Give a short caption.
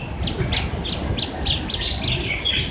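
Birds chirping: many short, quick chirps overlapping one another, faint.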